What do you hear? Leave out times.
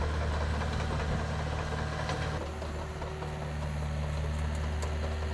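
Doosan DX55 mini excavator's Yanmar 4TNV diesel engine running steadily with a deep, even hum as the machine travels on its steel tracks.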